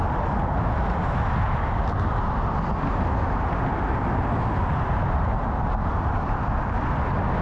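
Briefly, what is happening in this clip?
Steady, even roar of wind and road noise picked up by a bicycle-mounted action camera while riding, mixed with motor traffic, with no breaks.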